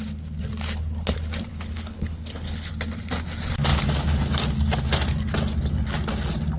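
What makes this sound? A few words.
rustling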